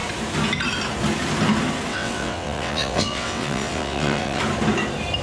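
Steady loud rumbling kitchen noise with a few sharp clinks of a metal ladle and utensils against ceramic bowls, about a second in and again around three seconds.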